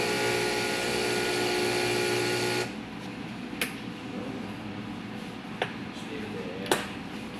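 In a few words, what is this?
espresso machine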